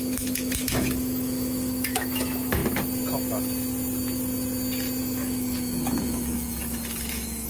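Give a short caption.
A washing machine winding down from a spin: its motor whine falls steadily in pitch and fades away. Scattered clicks and knocks of plastic pipe and fittings being handled.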